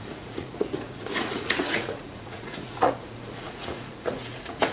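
Cardboard subscription box being opened and handled: scraping and rustling about one and a half seconds in, then a few short knocks near the end.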